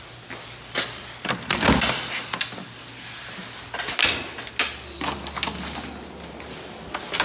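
An interior door being handled and opened: scattered sharp clicks and knocks of the knob and latch, the sharpest about three and a half and four and a half seconds in.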